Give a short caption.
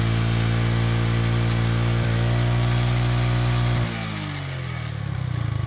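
Honda Eterno scooter engine idling.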